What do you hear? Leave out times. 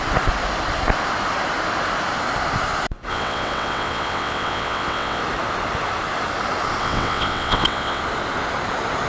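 Waterfall rushing steadily.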